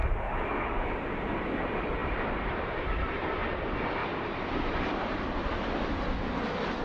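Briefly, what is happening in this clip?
Scoot Boeing 787's Rolls-Royce Trent 1000 engines on final approach.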